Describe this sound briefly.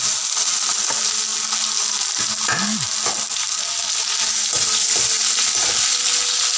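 Boiled potato chunks sizzling in hot ghee in a metal kadhai. A perforated steel ladle stirring them scrapes and clicks against the pan now and then.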